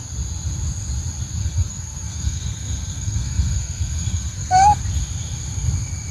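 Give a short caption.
Steady high drone of forest insects over a low wind rumble.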